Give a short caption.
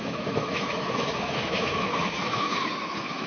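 Ride-on miniature railway train, a small steam-style locomotive hauling a riding car on ground-level sectional track, rolling past with its wheels rumbling and clicking over the rail joints.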